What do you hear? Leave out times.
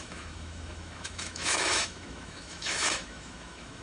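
A person slurping Korean instant ramen noodles from a bowl.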